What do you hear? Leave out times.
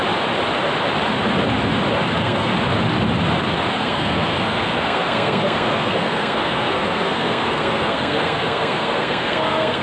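Rain falling steadily, a dense even hiss of water on plants and paving.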